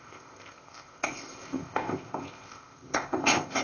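Steel spoon clinking and scraping against a steel kadhai while stirring sugar syrup: a few separate knocks, then a quick run of clinks near the end.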